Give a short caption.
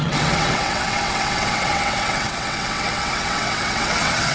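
Suzuki SJ-series off-road 4x4 engine running.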